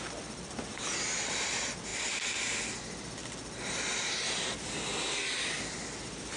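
A person breathing close to the microphone: soft, hissing breaths in and out, each about a second long, one after another.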